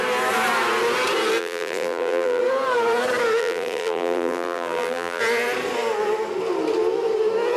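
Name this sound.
race car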